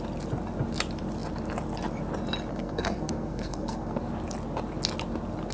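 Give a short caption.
A person eating fried tilapia and rice by hand: chewing and crunching, with many scattered sharp clicks and crackles as fingers pick at the fried fish.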